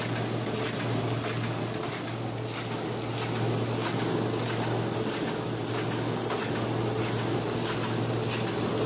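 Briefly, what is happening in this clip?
Ryobi 500N NP offset printing press running: a steady mechanical whir and hiss over a constant low hum, with faint regular ticking from the sheet-feeding mechanism.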